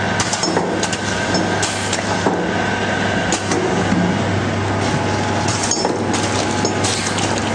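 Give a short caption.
Cup filling and sealing machine running: a steady hum with frequent mechanical clicks and knocks.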